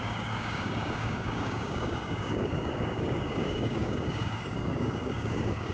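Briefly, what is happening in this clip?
Case Puma 165 tractor's six-cylinder diesel engine running steadily under load as it pulls a seedbed cultivator, heard from a distance as a constant low drone.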